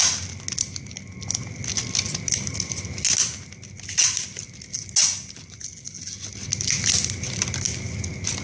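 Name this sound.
adhesive tape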